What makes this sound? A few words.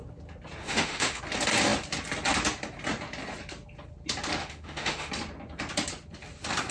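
rustling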